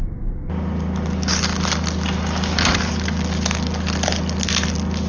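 Crisp, flaky crust of a freshly baked saya çöreği (layered Turkish bun) crackling under a hand that presses it, a run of irregular small crackles, over a low steady hum.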